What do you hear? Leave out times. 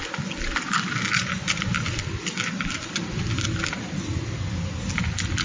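Two domestic cats crunching dry kibble from a plastic bowl: an irregular run of crisp crunches and clicks as the pellets are chewed and knocked about in the bowl.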